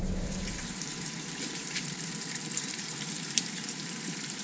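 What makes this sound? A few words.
boat engine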